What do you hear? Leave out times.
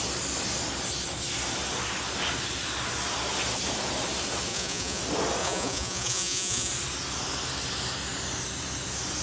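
Kärcher K3 pressure washer spraying a high-pressure water jet against the steel boom of a Caterpillar 307D excavator.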